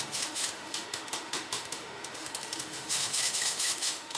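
Hand-operated stainless steel flour sifter clicking rapidly and evenly as its mechanism is worked, sifting flour and baking powder. The clicking grows louder from about three seconds in.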